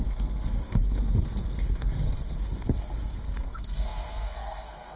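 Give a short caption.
Mountain bike riding over a rough woodland trail, recorded from a camera on the seatpost: a continuous low rumble with frequent rattles and knocks from the bike and camera mount over the ground.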